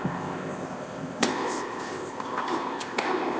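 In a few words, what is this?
tennis ball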